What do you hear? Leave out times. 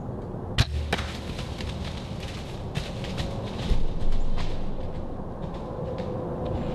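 Compound bow shot.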